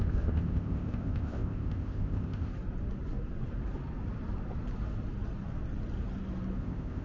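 Urban street ambience: a steady low rumble of distant traffic, with a few faint ticks.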